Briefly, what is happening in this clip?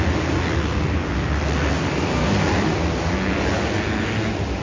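Several motocross bikes racing around an indoor arenacross track, their engines revving hard and continuously.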